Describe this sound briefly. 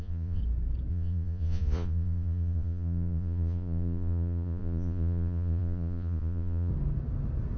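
Cabin sound of a Suzuki Ignis's 1.2-litre four-cylinder petrol engine and tyres while driving: a steady low engine and road rumble.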